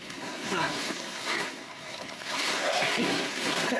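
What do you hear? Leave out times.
A man breathing hard and sighing under a heavy load, with rustling from his bags and the grass as he walks.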